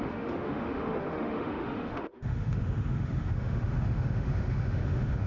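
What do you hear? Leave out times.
Motorcycle engines running as a group rides slowly on a gravel road, heard from a helmet-mounted camera.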